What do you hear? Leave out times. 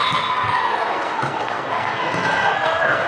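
Live sound of an indoor volleyball game in a large gym: the ball being struck and hitting the hardwood court, short high sneaker squeaks, and players' and spectators' shouts and chatter, all echoing in the hall.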